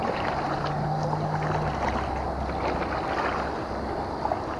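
Kayak paddle strokes in calm pond water: the blades dipping, splashing and dripping, with water crackling against the hull.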